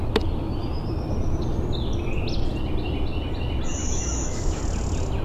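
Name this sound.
wild turkey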